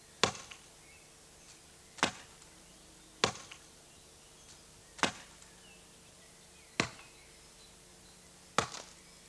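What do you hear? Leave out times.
Axe chopping into a tree trunk.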